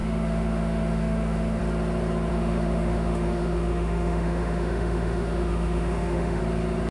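Small boat's engine running steadily under way, a constant hum that drops out for an instant near the end.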